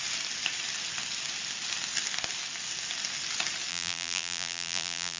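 Beef steak sizzling steadily as it sears over high heat in a non-stick frying pan with no oil, with scattered small pops and crackles.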